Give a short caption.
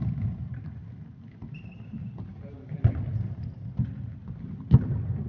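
A football being kicked in a large sports hall.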